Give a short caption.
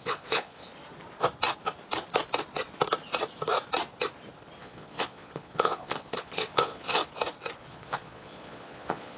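Metal ladle and spatula clinking and scraping against a wok in bursts of quick strokes as minced beef and tomatoes are stirred, over a steady hiss from the simmering sauce.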